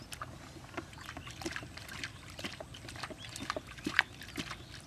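Shallow paddy water splashing and sloshing in short, irregular bursts, as someone works through it by hand.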